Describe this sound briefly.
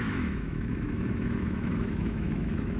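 Ducati Panigale V4 superbike engine running at low revs.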